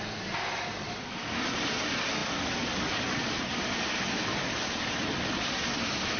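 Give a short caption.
Steam locomotive working, with regular exhaust chuffs and loud hissing steam.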